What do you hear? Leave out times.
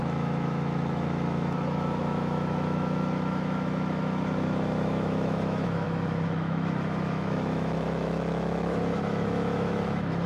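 Triumph Bonneville T120's 1200 cc parallel-twin engine under the rider.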